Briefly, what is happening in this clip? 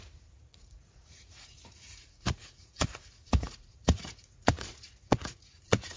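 A metal digging blade chopping into loose soil.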